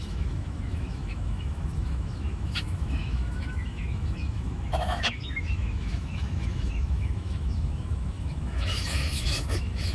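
Cooked crayfish being pulled apart by hand, with a short crackle of shell about five seconds in and a longer wet slurping as the meat is sucked out about nine seconds in, over a steady low rumble.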